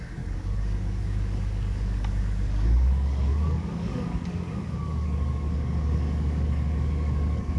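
Truck-mounted crane's engine running with a low, steady hum that picks up and gets louder about two and a half seconds in, with a thin steady whine joining about a second later as the crane works.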